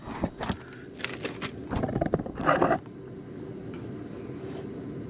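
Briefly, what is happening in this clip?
Plastic parts bags crinkling and rustling as they are torn open and handled, in two bouts with many sharp crackles.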